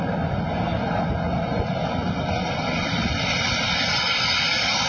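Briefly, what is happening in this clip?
Fighter jet's engine noise as it approaches low over an aircraft carrier's deck.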